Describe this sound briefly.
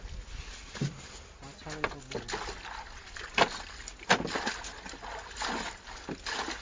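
Hands of green bananas being dipped and swished in a tub of water, with repeated irregular splashes and sloshing, and light knocks as they are set into plastic crates.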